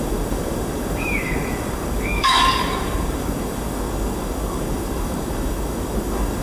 Fen Covert, Suffolk, UK - Evening phesants and buzzard; the woodland darkens
A damp, chilly January evening - pheasants squabble before roost, crows chat to each other and a buzzard mews overhead
Halesworth, UK, January 2018